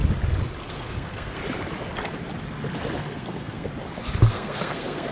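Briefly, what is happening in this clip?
Wind buffeting the microphone over small waves washing against shore rocks.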